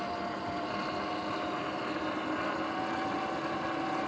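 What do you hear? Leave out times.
Sur-Ron electric dirt bike's motor and drivetrain whining steadily while cruising, over wind and tyre noise.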